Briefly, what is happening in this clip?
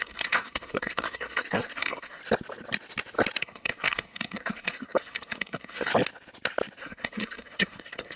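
Steel tyre irons clinking, knocking and scraping against a wheel rim at irregular moments as a 4x4 tyre's bead is levered over the rim by hand, with a few grunt-like sounds of effort among them.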